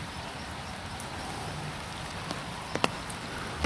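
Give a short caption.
Steady rain falling, an even hiss with a few sharp ticks scattered through it.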